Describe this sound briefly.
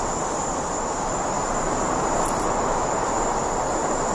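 Crickets chirring steadily, a summer field ambience with an even background hiss.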